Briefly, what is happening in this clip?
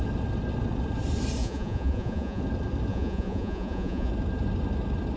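Steady low rumble of a motor vehicle on the road.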